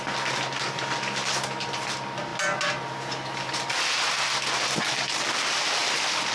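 Clear plastic wrapping crinkling and rustling as it is pulled off a steel truck bed-rack bar, louder in the last few seconds.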